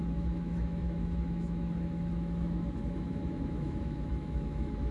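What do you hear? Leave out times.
Cabin noise of a Boeing 737-800 taxiing with its CFM56-7B engines at idle: a steady low rumble with a constant hum and a fainter high whine.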